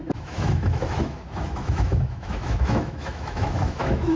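A large cardboard shipping box being handled and its flaps pulled open: irregular rustling and scraping of cardboard with dull bumps and knocks.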